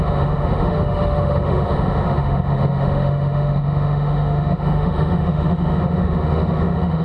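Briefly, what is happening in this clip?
Motorcycle engine under way on the road.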